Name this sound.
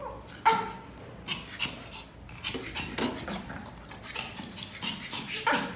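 dog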